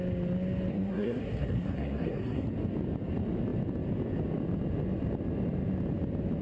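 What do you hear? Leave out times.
Snowmobile engine running while the machine travels along a trail.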